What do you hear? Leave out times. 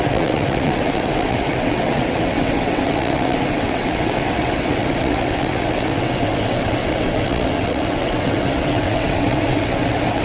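Passenger train coach running along the track, heard at an open window: a steady rumble of wheels on rails and rushing air.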